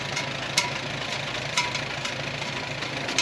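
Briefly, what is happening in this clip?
Farmall M tractor's four-cylinder engine running at a low, steady speed.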